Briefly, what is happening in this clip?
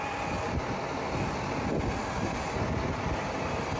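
Taylor 550M heavy forklift's engine running with a continuous rumble.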